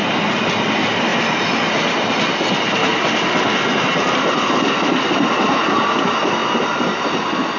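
Amtrak Keystone passenger coaches passing close by: a steady rumble of steel wheels on the rails with rapid clicking as the trucks cross the rail joints. The sound eases a little near the end as the train moves off.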